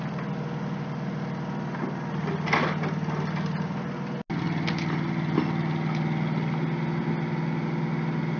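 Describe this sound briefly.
Micro excavator's small diesel engine running steadily, with a few knocks and scrapes from the bucket digging into soil.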